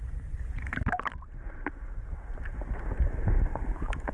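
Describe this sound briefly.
Water sloshing and splashing around a camera held at the sea surface.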